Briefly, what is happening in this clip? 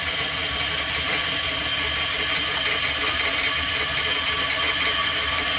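Steady, even rush of tap water running through a water-jet vacuum pump and the condenser's cooling line while the vacuum distillation runs.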